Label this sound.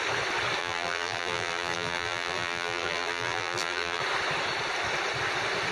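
river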